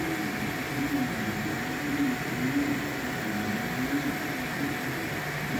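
Homebuilt CoreXY 3D printer mid-print: the hotend's small cooling fan and the part-cooling blower whir steadily and are the loudest part. Under them a quieter low stepper-motor whine rises and falls in pitch about once a second as the print head moves.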